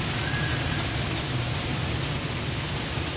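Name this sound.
room noise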